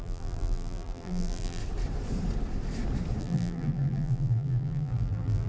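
Car cabin noise while driving down a snow-covered road: a steady low rumble of engine and tyres, with a steady engine hum coming in about halfway through.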